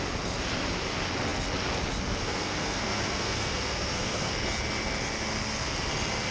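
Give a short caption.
Paramotor engine and propeller running steadily in flight.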